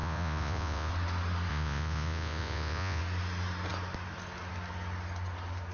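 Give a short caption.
A steady low mechanical hum, like an engine running, with a few faint clicks over it.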